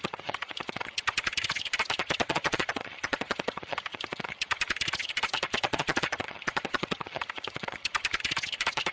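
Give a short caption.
Japanese house bat (Pipistrellus abramus) calls: dense, rapid clicking and crackling in runs.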